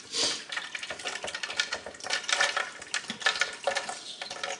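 Oily mixture of peanuts, dried chilies and sesame seeds being poured and scraped into a blender jar: a run of small clicks, clatters and scraping.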